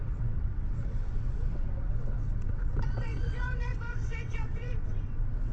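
Steady low hum inside a passenger rail car standing at a station. A voice speaks briefly from about three seconds in.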